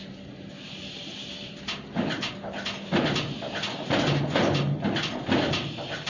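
Flat wooden craft sticks knocking and scraping against each other and the wooden table as they are stacked and pressed together, in a run of short sharp knocks from about one and a half seconds in.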